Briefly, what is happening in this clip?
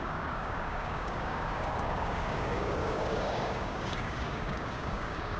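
Steady rush of passing traffic on the dual carriageway next to the cycle path, mixed with wind rumbling on the bike-mounted camera's microphone as it rides along.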